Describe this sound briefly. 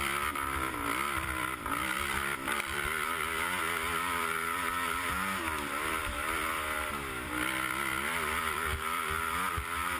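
Honda TRX300EX sport quad's single-cylinder four-stroke engine being ridden hard, its pitch rising and falling again and again as the throttle is worked.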